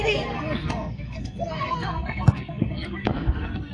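Voices on an outdoor football pitch: a loud voice fading in the first half second, then fainter shouting from players and spectators. Several short, sharp knocks are scattered through, the loudest about three and a quarter seconds in.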